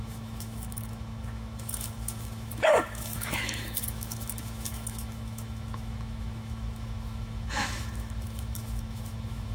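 Dog barking once, short and loud, about two and a half seconds in, then a second, fainter bark about five seconds later.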